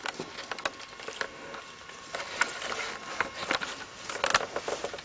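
Scattered light clicks, taps and rustles of a person moving about and handling things in a small room.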